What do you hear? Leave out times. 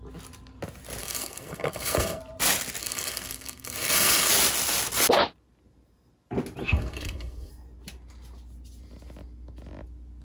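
A paper delivery bag and plastic packaging being handled and unpacked: rustling, crinkling and tearing in several separate bursts, with a few sharp knocks as items are set down.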